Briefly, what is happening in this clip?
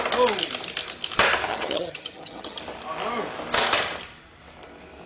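Small antweight combat robots clattering in the arena.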